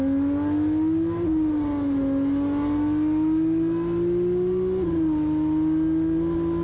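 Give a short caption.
Homemade 5-litre V12 engine heard from inside the cockpit of a land speed car on a full-throttle run from a near standstill to over 200 mph.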